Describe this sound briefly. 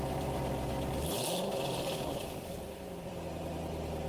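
Car engine idling steadily.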